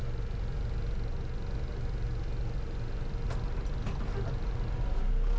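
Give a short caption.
Bus driveline heard from the driver's cab: a steady low rumble with a constant hum while the bus waits in traffic.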